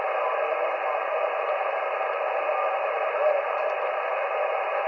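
HF transceiver's speaker giving steady band noise and static on the 40-metre amateur band, held to a narrow single-sideband voice passband. A faint voice surfaces briefly in the hiss.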